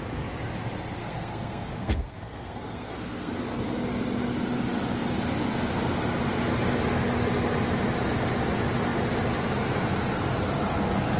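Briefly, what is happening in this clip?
Toyota Century's 5V-EU 4.0-litre V8 idling steadily and smoothly at its raised fast idle just after a cold start, heard at the open engine bay.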